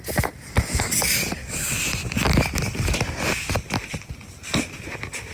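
Handling noise close to the microphone: irregular rustling and scratching with scattered knocks and clicks, loudest about two seconds in.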